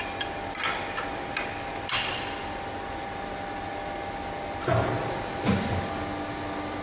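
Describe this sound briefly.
Hydraulic pipe-end shrinking machine running with a steady hum, with sharp metal clanks and knocks as oval metal pipes are handled and pushed into its die.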